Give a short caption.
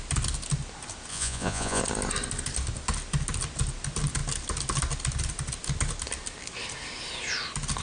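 Typing on a computer keyboard.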